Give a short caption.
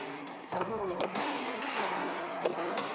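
Household appliances being smashed with sledgehammers and boots: a loud, dense run of crashing blows, thuds and clattering metal debris that starts suddenly.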